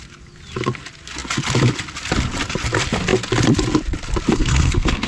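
Water splashing and irregular slaps as tilapia tangled in a nylon gill net are worked into a plastic bucket of water. The net rustles and the fish flap. The splashing starts about half a second in and keeps up densely.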